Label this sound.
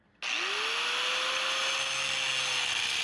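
angle grinder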